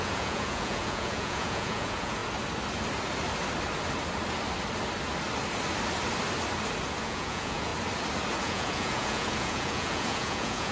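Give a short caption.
A rain shower falling steadily with some wind, heard as an even, unbroken hiss.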